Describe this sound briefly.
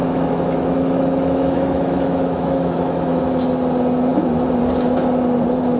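Optare Solo bus's diesel engine running steadily under way, heard from the rear of the saloon near the engine.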